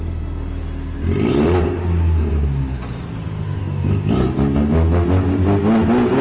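Ford Mustang 2.3 EcoBoost turbocharged four-cylinder revving through a tuned exhaust with a vacuum-operated valve: a short blip about a second in, then a longer rev building from about three and a half seconds in. It burbles and pops on the overrun.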